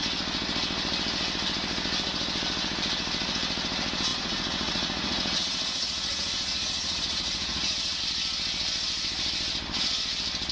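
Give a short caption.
A table circular saw ripping coconut-wood planks, driven by a stationary single-cylinder diesel engine running with a fast, steady pulse under the whine of the blade.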